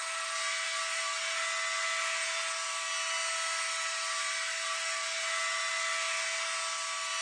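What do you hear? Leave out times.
Wood-Mizer portable band sawmill cutting through a timber.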